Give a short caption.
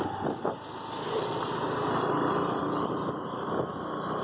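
Motor scooter riding along a rough rural road: its engine running steadily.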